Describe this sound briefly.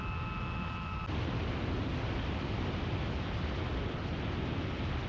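Airflow rushing and buffeting over the onboard camera microphone of a Skywalker FPV plane in flight.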